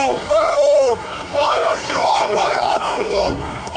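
Several voices shouting over one another in short yells that fall in pitch: drill-station commands barked at crawling participants.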